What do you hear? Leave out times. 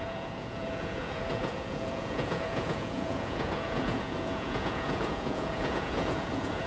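Japanese level crossing warning bell ringing in a steady repeating ding-ding over a Seibu Railway electric commuter train rolling through, its wheels clacking over the rail joints.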